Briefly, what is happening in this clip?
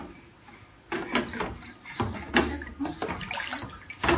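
Water splashing and sloshing in a stainless steel kitchen sink as toddlers slap the water and handle bath toys, in irregular bursts with short knocks between quieter moments.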